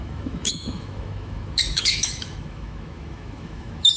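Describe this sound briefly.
Rosy-faced lovebirds giving short, shrill chirps.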